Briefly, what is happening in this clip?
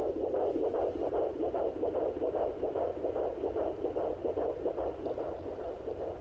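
Fetal heartbeat through the speaker of a Sonoline B home fetal Doppler.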